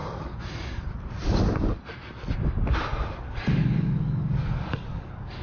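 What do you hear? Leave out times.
A basketball bouncing and thudding on an outdoor hard court, in a long run of sharp knocks, with footsteps.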